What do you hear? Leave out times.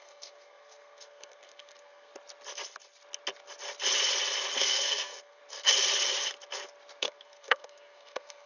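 Homemade paint-pouring spinner turning under a canvas as it is spun by hand, making a scraping whir.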